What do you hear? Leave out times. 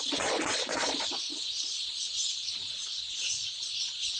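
A dense crowd of broiler chicks peeping continuously, a shrill chorus of many short overlapping calls.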